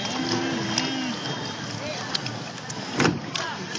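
Voices of people in boats on a lake, one drawn-out call in the first second or so, over a steady rush of wind and water noise, with a single knock a little past three seconds in.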